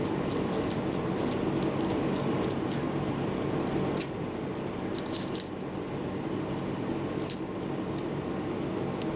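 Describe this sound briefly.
A steady mechanical hum, with scattered light clicks from a screwdriver turning the screw of a cross-connection slider on a plastic CT terminal block.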